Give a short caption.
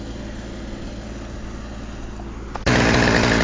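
Chainsaw revving up and down several times.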